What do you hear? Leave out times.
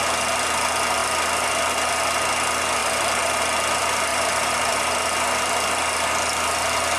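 Film projector running: a steady mechanical whir with a constant hum, unchanging throughout.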